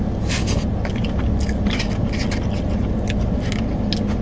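Close-up chewing of a wet burrito, with scattered short wet mouth clicks, and a fork scraping food from a styrofoam box, over a low steady hum.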